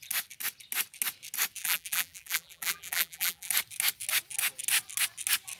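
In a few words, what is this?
spray bottle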